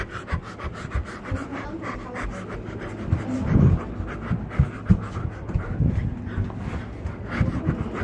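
A person panting rapidly and heavily, out of breath after a set of burpees, with the thumps and rustle of the phone and a plush toy being handled.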